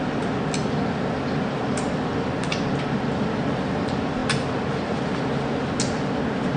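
Wet lip smacks and sucking clicks as sauce-covered fingers are licked clean: several short sharp clicks at irregular intervals, over a steady low background hum.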